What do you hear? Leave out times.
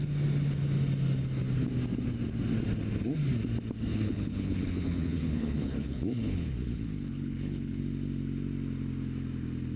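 Suzuki GSX650F's inline-four engine heard from the rider's seat while riding.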